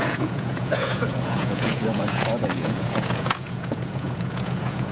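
A vehicle engine idling steadily nearby, a low even hum, with low voices over it.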